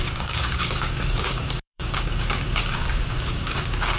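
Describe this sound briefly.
Foil wrappers of Panini Mosaic football card packs crinkling as the packs are handled and opened by hand, as a dense run of small, irregular crackles.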